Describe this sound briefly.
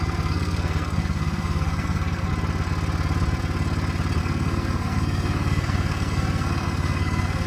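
Wood-Mizer LX25 portable sawmill's engine running steadily at a constant speed, with no change in pitch or load.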